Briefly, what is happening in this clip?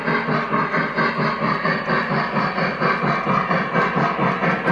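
Lionel O-gauge Milwaukee Road S3 steam locomotive running slowly, its onboard sound system giving a rapid, even steam chuffing.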